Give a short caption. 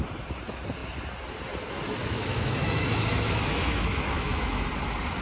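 Single-deck diesel bus pulling away and passing close by.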